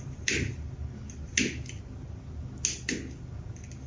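About five faint, sharp clicks at irregular intervals, from jumper-wire ends being held and shifted against the terminals of lithium-ion power-tool battery packs. A good pack is being jumped to an over-discharged one to try to wake its locked-out protection circuit.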